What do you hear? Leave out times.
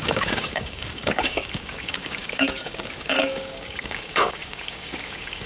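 Pork sizzling in a frying pan, with irregular sharp clicks and knocks of a utensil against the pan.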